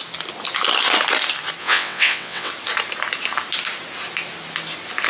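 Paper wrapper crinkling as it is peeled open from a stick of butter. The crackles come irregularly and are loudest about half a second in and again near the end.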